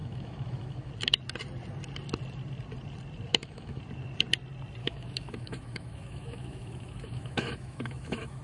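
Macaque biting and chewing a ripe mango: a scatter of sharp, wet clicks and smacks at irregular intervals, over a steady low hum.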